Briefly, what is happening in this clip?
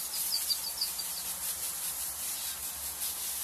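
Small cage birds chirping.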